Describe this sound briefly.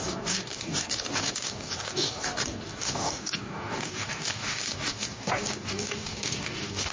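A knife scraping the scales off a whole Indian carp (rohu or katla).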